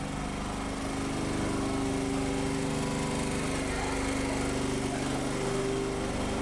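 A small engine running steadily with an even hum, louder through the middle and fading near the end.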